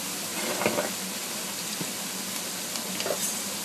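Urad dal fritters (bhallas) deep-frying in hot oil in a kadai: a faint, steady sizzle with a few small crackles and pops.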